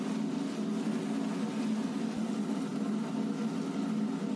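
Chicken pieces and capsicum deep-frying in a wok of hot oil, sizzling and bubbling, over a steady low roar.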